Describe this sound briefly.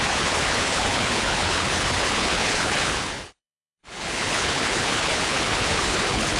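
Steady FM radio hiss from a Tecsun PL-606 portable receiver tuned to 89.7 MHz with no usable signal, as the aircraft-scattered broadcast has faded out.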